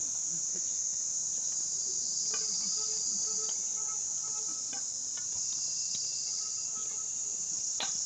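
Steady, high-pitched chorus of insects in the forest, unbroken throughout, with one sharp click near the end.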